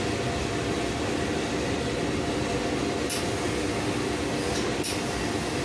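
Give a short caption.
Steady motor hum and rushing air of a pressing table's vacuum blower.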